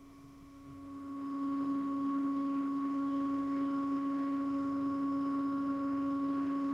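A steady low tone at a single pitch, with fainter overtones above it. It fades in about half a second in and then holds level without change.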